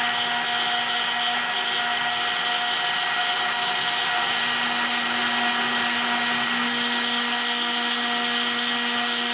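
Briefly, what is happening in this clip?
CNC router spindle engraving a picture into polished black granite: a steady high whine with a hiss from the bit working the stone.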